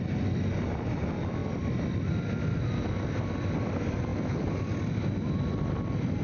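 Motorcycle riding at steady highway speed: the engine's continuous drone mixed with wind rush on the rider's microphone, even in level throughout.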